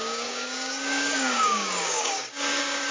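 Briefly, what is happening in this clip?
A few scattered knocks and scrapes of hand work on wood.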